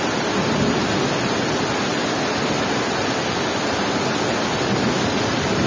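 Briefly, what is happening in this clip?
Heavy rain falling steadily on dense forest foliage, a thick, even hiss.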